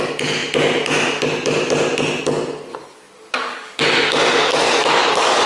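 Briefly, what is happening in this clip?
A wooden block knocked and worked over round repair patches set into a plywood formwork board, bedding them flush.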